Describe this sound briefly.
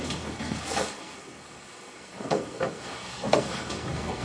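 Hydraulic elevator's sliding doors opening at a landing: a clunk.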